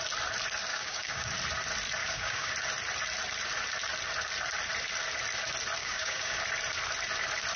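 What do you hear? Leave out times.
Heavy thunderstorm downpour: rain pouring steadily.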